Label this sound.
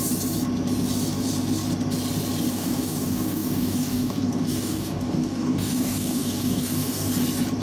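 wood lathe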